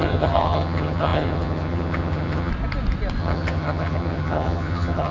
楓樹腳公園, Bade Dist., Taoyuan City - in the Park
in the park, birds sound, traffic sound
Bade District, Taoyuan City, Taiwan, 18 July 2017, 17:41